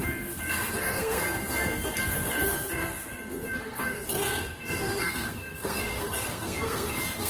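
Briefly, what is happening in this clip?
A freight train of loaded covered hopper cars rolling past close by: a steady rumble of wheels with irregular knocks and clicks as the wheels cross the rail joints and crossing. Several steady high ringing tones sound throughout.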